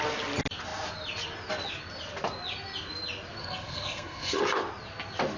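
Birds calling: a run of short chirps, each falling in pitch, about two a second, with a louder call about four and a half seconds in.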